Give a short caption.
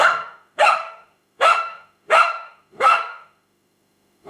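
A young dog barking: nine short, sharp single barks, coming in uneven bunches with pauses between them.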